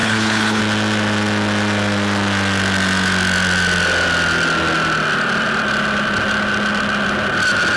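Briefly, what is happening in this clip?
Ducati motorcycle's twin-cylinder engine running loud and close while riding at fairly steady revs.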